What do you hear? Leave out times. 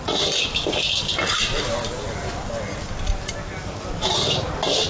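Metal wok spatula scraping and clanking against a wok, about eight quick strokes in two bunches, as stir-fried conch is scooped out of the pan.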